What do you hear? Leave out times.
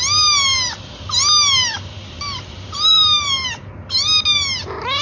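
Recorded kitten crying played from a phone's speaker.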